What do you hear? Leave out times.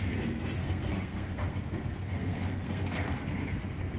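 Crane-mounted hydraulic rotary-brush machine running inside an open gondola wagon, scrubbing out leftover coal.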